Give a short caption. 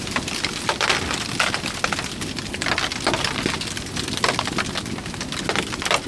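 Irregular soft ticks and pops in a hot tent: a wood fire crackling in the tent stove and rain pattering on the tent fabric.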